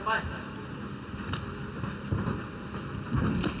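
Sharp thuds of strikes landing in a Muay Thai bout, a few faint ones, then two louder ones close together near the end, the last of them a round kick to the ribs. Under them runs the quiet hum of a near-empty arena.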